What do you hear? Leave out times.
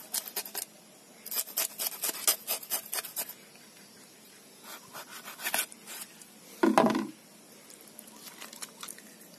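Whole fresh fish being picked up, turned and set back down on a woven bamboo basket tray: bursts of quick rustling and clicking from the weave.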